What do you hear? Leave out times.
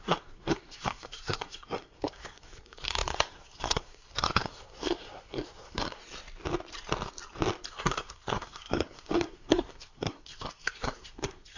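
Crushed white ice being chewed, close to a clip-on microphone: a dense, irregular run of crisp crunches that goes on without a break.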